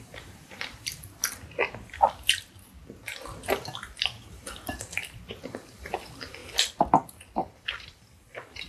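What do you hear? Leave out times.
Close-up mouth sounds of a person eating: wet chewing and smacking, with many short sharp clicks at irregular intervals.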